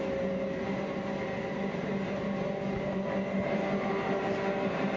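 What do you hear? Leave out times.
Plastic-processing machinery running steadily, including a drum mixer churning plastic granules, with a constant hum of several steady tones.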